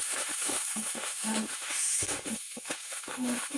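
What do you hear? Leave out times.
Two hand-held-style sparklers fizzing and crackling faintly as they burn, with scattered small crackles.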